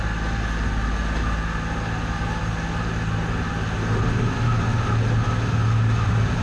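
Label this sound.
boat engine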